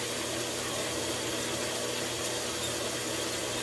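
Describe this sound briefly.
4x6 horizontal metal-cutting bandsaw running steadily, its blade sawing through a brass round bar: an even motor hum under a constant rasp from the blade, with no change in pace.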